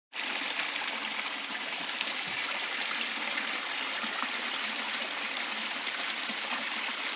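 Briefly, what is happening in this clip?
Small rocky creek running over mossy stones, a steady, even rush of water that starts and stops abruptly.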